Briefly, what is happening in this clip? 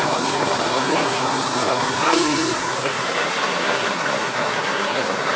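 Off-road 4x4 engine revving.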